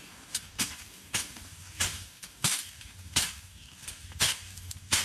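A series of sharp knocks, about eight, coming roughly every two-thirds of a second at a steady pace.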